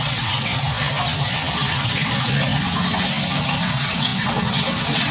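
Aquarium filter running: a steady rush and trickle of water pouring into the tank, with a low hum underneath.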